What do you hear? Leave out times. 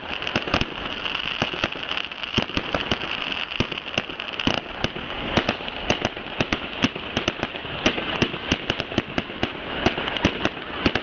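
Fireworks display: a rapid, unbroken string of bangs and crackles from shells bursting overhead.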